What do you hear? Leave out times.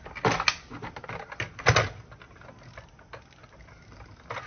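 Irregular clicks, taps and knocks of a die-cast toy pickup truck and camper trailer being handled, hitched together and set down on a table.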